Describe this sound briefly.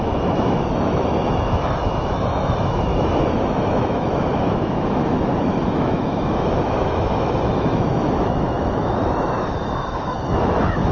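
Airflow rushing over the camera microphone of a paraglider in flight.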